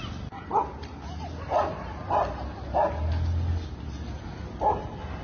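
A dog yipping: six short, high barks about a second apart.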